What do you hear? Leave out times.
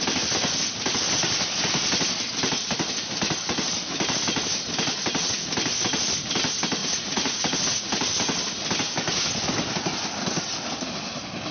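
Express train's passenger coaches passing close by at speed: a loud rush of wheel and track noise with a rapid clatter of wheels over the rail joints.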